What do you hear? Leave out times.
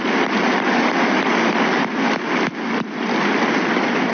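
Large audience applauding in a big hall.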